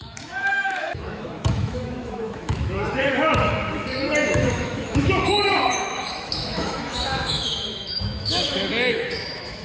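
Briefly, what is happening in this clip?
Basketball game in an echoing sports hall: the ball bouncing as it is dribbled on the wooden floor, mixed with indistinct shouts and voices from players and spectators.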